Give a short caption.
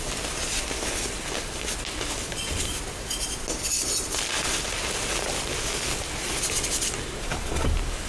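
Reformed gym chalk crushed and squeezed in bare hands: dry crumbling and crackling of powder and lumps.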